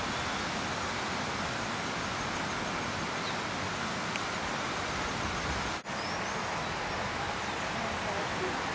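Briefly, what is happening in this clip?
Steady rushing noise, even from low to high pitch.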